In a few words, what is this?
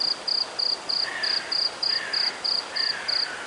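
cricket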